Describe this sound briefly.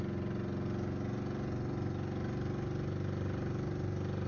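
Inboard engine of a motorized outrigger boat running steadily while underway.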